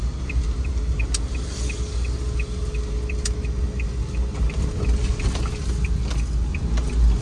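Kei van driving, heard from inside the cabin: a steady low rumble of engine and road noise, with a light even ticking about twice a second and an occasional sharp click.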